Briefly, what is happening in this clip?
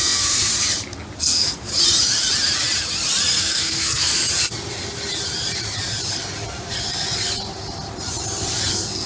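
Electric drive motors and gearing of a radio-controlled skid steer whining as it drives over dirt, cutting out briefly about half a dozen times as it stops and starts.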